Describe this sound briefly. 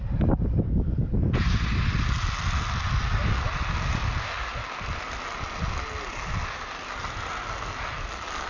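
Wind buffeting the microphone during a fast downhill ride.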